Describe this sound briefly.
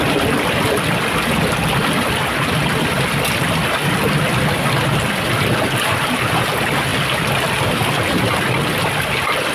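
Small stream running over rocks with a steady trickle, broken by a few short clinks and knocks from metal cooking pots being handled.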